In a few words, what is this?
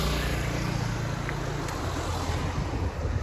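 car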